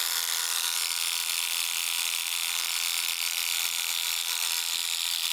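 Electric rotary hair clipper with a 1A blade running steadily while clearing short hair from an undercut, a constant buzz with a high hiss.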